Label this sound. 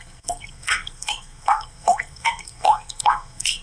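dripping water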